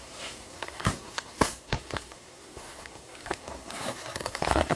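Handling noise: scattered sharp knocks and taps, then a burst of rapid clattering about four seconds in.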